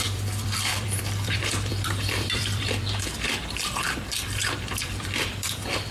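Close-up chewing of raw leafy greens eaten with papaya salad: a string of small crisp crunches and mouth clicks, over a low steady hum.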